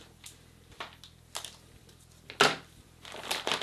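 Scissors snipping through the top of a plastic spawn bag in a few short cuts about half a second apart, then the plastic crinkling as the bag is handled, with the loudest rustle about two and a half seconds in.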